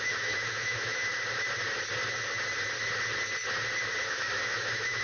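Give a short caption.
Harsh noise wall: a dense, distorted wall of static at near full volume that does not change, with a steady high whine and a low hum running through it.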